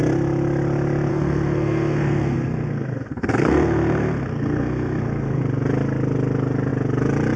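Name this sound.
ATV engine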